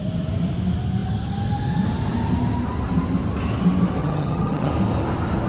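Electric train accelerating: its traction motors give a whine that rises steadily in pitch, over a steady rumble of wheels on the rails.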